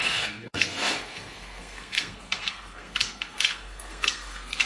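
A cordless drill-driver whirs briefly as it backs out an oil-pan bolt on a BMW 6HP19 automatic transmission, then cuts off abruptly. It is followed by scattered light metallic clinks and taps of the loose pan bolts and pan being handled.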